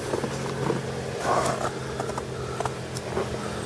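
A car engine idling steadily: an even low hum, with a short rustle about one and a half seconds in.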